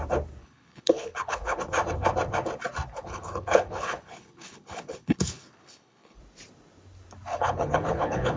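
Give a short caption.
A copper coin scraping the scratch-off coating of a paper lottery ticket: bursts of rapid scratching with short pauses between them, and a couple of sharp taps.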